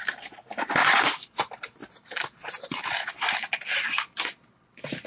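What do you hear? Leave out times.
Trading-card mini box being handled and its packaging torn open: irregular crinkling, tearing and clicks.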